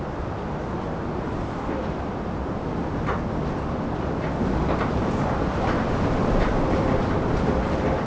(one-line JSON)
{"title": "Lithuania, Meiliunai, coming to concert", "date": "2011-12-10 12:01:00", "description": "people come to concert to local cultural center", "latitude": "56.02", "longitude": "24.80", "altitude": "66", "timezone": "Europe/Vilnius"}